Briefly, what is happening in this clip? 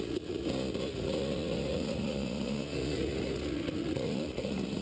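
Enduro dirt bike engine running hard, revving up and dropping back again and again as the bike is ridden along a trail, with a few scattered knocks.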